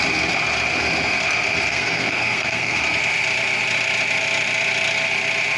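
Bench spindle moulder (tupí) running with a straight cutter in its chuck, cutting a mortise slot in wood. It makes a steady high whine at an even level.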